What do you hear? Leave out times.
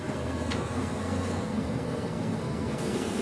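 Chequered steel plate being handled and cut on metal shears: scattered clanks, knocks and scrapes of the sheet against the machines over a steady low mechanical hum.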